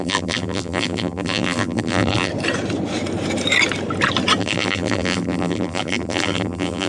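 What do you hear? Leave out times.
Scraping in wet mud with many scattered, irregular clicks, as a mud crab burrow under a tree root is dug out by hand.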